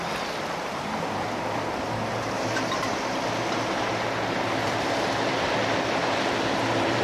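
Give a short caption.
Engines of a center-console boat running through an inlet.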